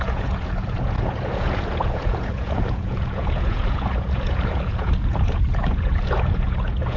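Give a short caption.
Water lapping and splashing against the hull of a small sailing dinghy moving slowly through calm water, with a steady low wind rumble on the microphone.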